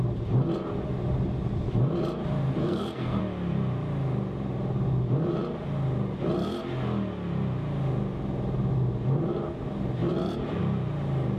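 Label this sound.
car exhaust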